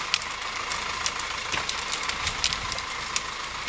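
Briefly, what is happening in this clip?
Forestry tractor's diesel engine idling steadily, with a few sharp clicks over it.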